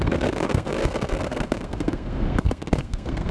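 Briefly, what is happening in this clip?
Aerial firework shells bursting in a dense, unbroken barrage of bangs and crackling stars.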